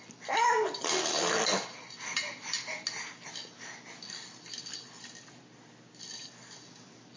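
A baby blowing a raspberry: a short high voiced squeal about half a second in runs into a spluttering burst of lip noise lasting about a second, followed by a few smaller sputters and clicks that die away.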